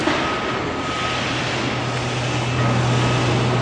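Distant engine hum over a steady outdoor hiss, the hum growing a little louder in the second half, with one light click just after the start.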